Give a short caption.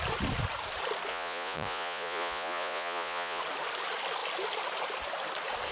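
Shallow, pebbly stream flowing: a steady rush of running water.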